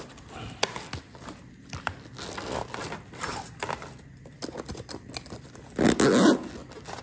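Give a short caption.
Hands fitting a black zippered fabric bag to an electric bike's handlebar: scraping, clicking and rattling handling noise.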